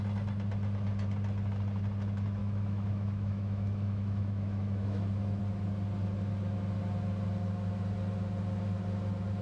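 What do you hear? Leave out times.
John Deere S670i combine harvester with its six-cylinder 9-litre PowerTech PSX diesel, running steadily while harvesting rice: a constant low engine drone under a hiss.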